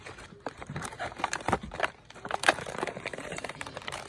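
Clear plastic blister packaging of a toy pack crinkling as hands open it, in many irregular sharp crackles.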